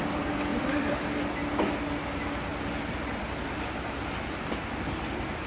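Insects droning at a steady high pitch, with a faint low hum and a single sharp click about one and a half seconds in.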